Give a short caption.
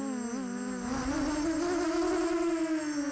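A ZMR-250 quadcopter's four brushless motors (Sunnysky X2204S 2300KV) and Gemfan 5040 propellers buzz as it flies. The camera rides on the same quad.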